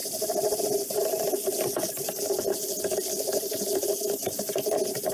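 Toothbrush scrubbing a small-engine carburetor in a bowl of hot soapy water: bristles scratching, water sloshing and the metal carburetor clicking and knocking in the bowl, over a steady low hum.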